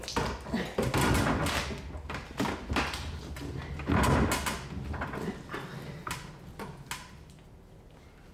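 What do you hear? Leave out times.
Plastic knocks, clatter and rustling as a grow light is fitted onto the top of a plastic aeroponic tower garden and its cord handled.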